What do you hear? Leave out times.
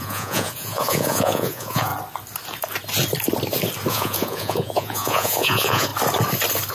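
A puppy eating chunks of raw meat from a steel bowl: wet chewing and smacking, with irregular clicks.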